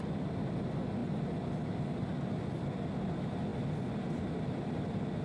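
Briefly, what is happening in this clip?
Steady cabin noise of an Embraer 190 airliner descending toward landing: its General Electric CF34-10E turbofans and the rushing airflow, an even, dense rumble with faint steady high tones over it.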